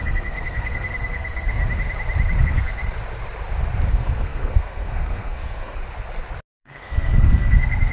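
Kajika frog (Buergeria buergeri) calling twice, each call a quick trill of rapid notes near one pitch, rising slightly and lasting about three seconds. The second call begins after a brief gap in the sound about six and a half seconds in. Beneath it runs the rush of a shallow, rocky stream.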